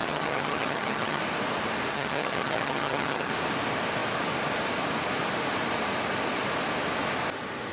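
Floodwater rushing down an open dam spillway, heard as a steady, even hiss. It drops quieter near the end.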